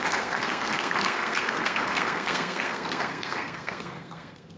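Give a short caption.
An audience applauding.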